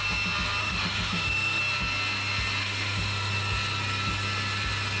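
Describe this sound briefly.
Table saw blade cutting into a turning wooden blank held in a homemade table-saw lathe jig, shaving it down into a tapered dowel.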